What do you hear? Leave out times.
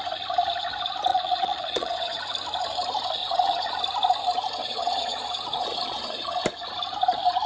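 Pink battery-powered toy washing machine: scattered clicks and taps of its plastic body and door being handled.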